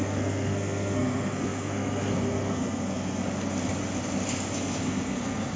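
A trailer concrete pump and transit mixer truck running at close range during a pour: a steady, loud diesel engine drone with a low hum, part of which weakens about three seconds in.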